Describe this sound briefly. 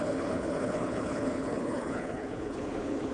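Gas torch burning with a loud, steady rushing noise as it heats a bundle of chainsaw chain.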